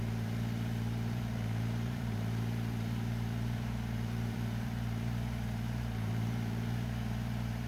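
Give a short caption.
Yanmar ViO17 mini excavator's three-cylinder diesel engine running steadily, with a few faint clicks.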